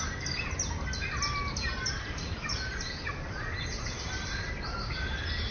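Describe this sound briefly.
Many birds calling without a break in a Great Cormorant nesting colony: a dense chorus of short chirps and squeaks, with fast high ticking rattles above them and a low rumble underneath.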